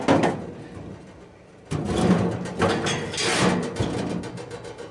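Sheet-metal housing of a finned coil unit scraping and clattering against metal as it is handled: a short burst at the start, then a longer stretch of scraping and rattling from about two seconds in.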